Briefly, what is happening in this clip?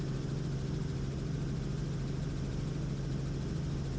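Helicopter running steadily: a constant engine and rotor drone with an unchanging low hum.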